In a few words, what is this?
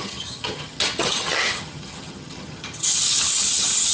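spray can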